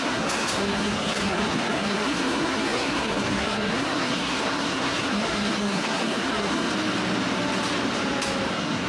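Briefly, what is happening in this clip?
Cabin noise of an Irizar ie bus 12 battery-electric bus under way: a steady hum and road noise.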